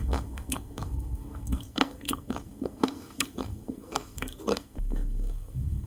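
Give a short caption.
Close-miked crunching and chewing of a hard candy-shelled chocolate egg: many sharp, irregular crunches as the shell breaks between the teeth.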